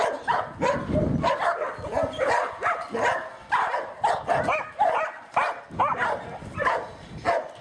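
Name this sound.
dog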